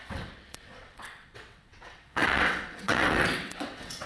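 Metal folding chair pulled across the floor: two rough scraping noises, the second about a second after the first, with a few light clicks before them.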